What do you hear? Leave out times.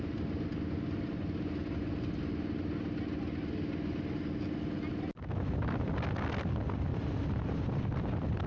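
Steady engine drone and road noise heard from inside a moving vehicle, a constant hum that holds one pitch.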